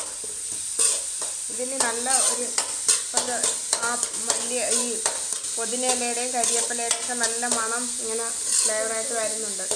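A steel spoon stirring and scraping chopped onions, curry leaves and green chillies as they fry in oil in a metal pan. The oil sizzles steadily, the spoon clicks against the pan, and its scraping across the pan bottom gives off squeaky, wavering tones.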